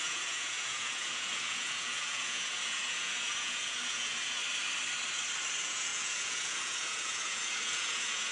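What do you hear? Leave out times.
Model trains running on a model railway layout: a steady mechanical whirr of small electric motors and gearing, with wheels running on the track.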